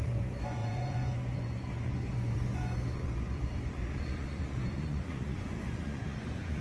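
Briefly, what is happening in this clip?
Busy roadside traffic.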